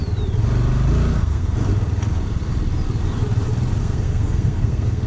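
Motorcycle engine running steadily while riding on a rough dirt road, with a dense low rumble from wind and the bumpy surface.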